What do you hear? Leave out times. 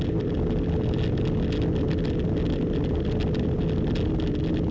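Sports car running flat out at about 320 km/h top speed, recorded on board.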